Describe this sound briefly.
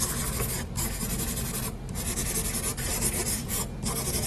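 Pencil scratching on paper in short shading strokes, with many brief breaks as the pencil lifts.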